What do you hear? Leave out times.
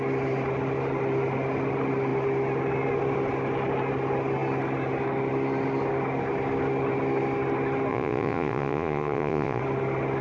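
A motor running at a steady speed: a constant drone with a fixed hum that does not change.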